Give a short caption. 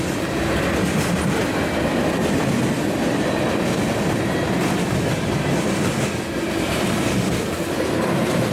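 Freight cars of a passing Norfolk Southern freight train rolling by close at hand: a steady rumble of steel wheels on rail, with scattered clicks as the wheels cross the rail joints.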